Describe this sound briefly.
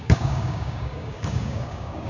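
Volleyball rally in a gym: a string of sharp hits and thuds of the ball.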